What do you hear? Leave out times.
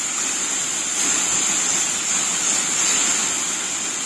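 Steady rushing noise of a small forest stream, with a steady high hiss over it.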